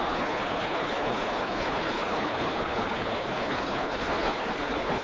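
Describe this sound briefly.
Shallow river water rushing over stones in a riffle, a steady even noise.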